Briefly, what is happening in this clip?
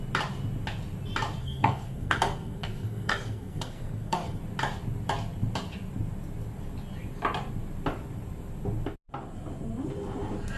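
A metal spoon clicking and scraping against a plastic bowl as beaten egg is worked out into a frying pan.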